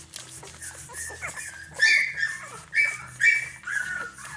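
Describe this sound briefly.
Young Finnish Lapphund puppies whimpering and squealing while they nurse.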